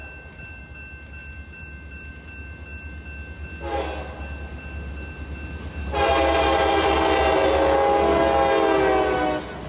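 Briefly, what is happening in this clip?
A diesel freight locomotive's air horn sounds the grade-crossing signal as the train approaches: two long blasts, a short one and a final long blast that is by far the loudest. Under it is the rising rumble of the diesel engines.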